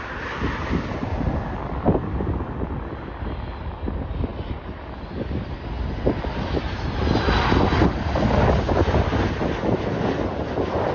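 Twin-engine jet airliner on approach passing low overhead: the engine roar swells to its loudest about seven and a half seconds in, then eases off near the end.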